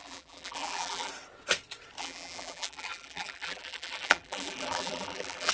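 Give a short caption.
Utility knife drawn along the edge of a plywood strip, slicing off the overhanging self-adhesive hook tape in a series of rasping strokes, with a few sharp clicks in between.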